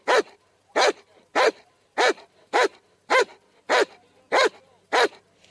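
A large black shepherd-type dog barking loudly and steadily, about ten barks in an even rhythm a little over half a second apart.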